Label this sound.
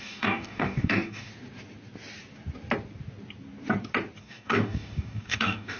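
handling knocks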